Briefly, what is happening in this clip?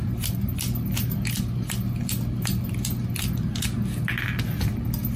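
Screwdriver backing out the small screws of a Civivi Fracture slip-joint pocket knife: a run of small, sharp metal clicks and ticks, bunched at times, over a steady low hum.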